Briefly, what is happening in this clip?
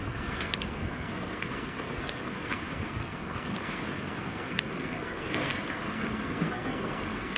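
Calm sea water lapping gently against a concrete quay, a steady low wash with a few faint clicks.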